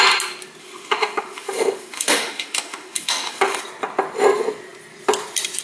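Metal hand tools clinking and knocking irregularly, about a dozen sharp clanks, while the timing belt tensioner's central bolt on a Toyota Corolla engine is locked down.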